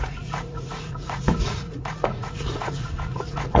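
Soft handling of bread dough on a floured wooden board, with a few light taps and one sharp knock near the end as a rolling pin comes down on the board.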